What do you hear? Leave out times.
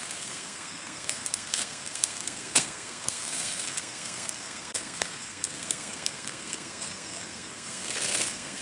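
Machete blade chopping and slashing through undergrowth and a sapling's wood.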